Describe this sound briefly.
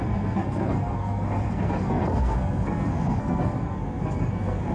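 JR Kyushu KiHa 47-type diesel railcar heard from inside the passenger cabin while running at speed.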